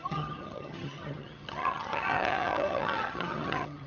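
Youth footballers shouting to each other across the pitch, the calls louder and overlapping in the second half. A single dull thud comes just after the start, a football being kicked.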